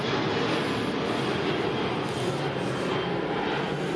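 Steady engine and road noise of a Mercedes-Benz E500's 5.5 litre V8 car on the move, heard as an even low rumble with no sudden events.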